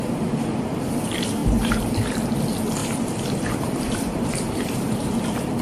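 Hands squishing and kneading a wet ground-meat mixture in a glass bowl, soft squelches and ticks over a steady low hum, with a dull bump about one and a half seconds in.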